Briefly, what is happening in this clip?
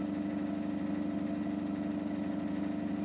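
Yanmar SC30N-TF marine reciprocating air compressor running steadily with a rapid, even beat.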